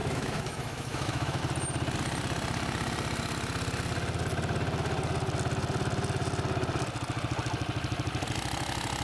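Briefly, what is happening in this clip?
ATV engine idling steadily close to the microphone, an even rapid throb.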